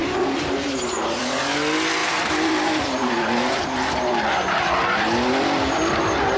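Drift car engine revving up and down in rapid swings, about once a second, while the rear tyres spin and squeal through a sustained slide.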